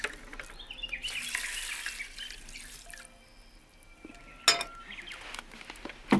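Water poured from a stainless steel Sierra cup into a metal mess tin of rice, trickling for a couple of seconds, then a few sharp knocks as metal cookware is handled and the cup is set down; the loudest knock comes near the end.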